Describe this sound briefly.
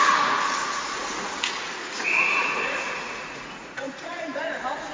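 Ice hockey game in an indoor rink: indistinct shouting and voices of players and spectators, with sharp knocks of puck and sticks against the boards.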